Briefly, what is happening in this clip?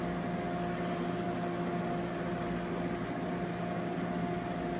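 Steady mechanical hum with a few fixed tones, like an appliance fan running.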